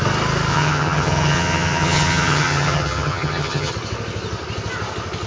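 A small engine running close by, with rapid even firing pulses. It starts abruptly, is loud for about three seconds, then continues more quietly.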